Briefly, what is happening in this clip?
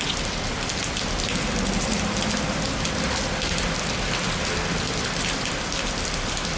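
Steady rain falling and pattering on stone, with many small drop impacts.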